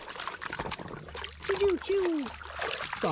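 Hands sloshing and scrubbing toys in a plastic basin of muddy water, with splashing and trickling. Two short wordless vocal sounds come about halfway through and again near the end.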